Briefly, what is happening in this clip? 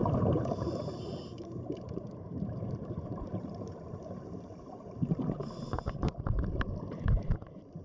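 Scuba regulator breathing underwater: a hiss on each inhale.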